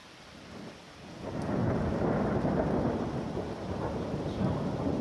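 Thunder rumbling, swelling up about one and a half seconds in and rolling on steadily, over a steady hiss of rain.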